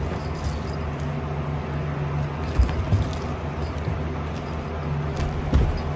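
Kitten wrestling and kicking a small cat toy on a couch cushion: faint, scattered jingling and rattling from the toy, with a soft thump about five seconds in, over a low steady hum.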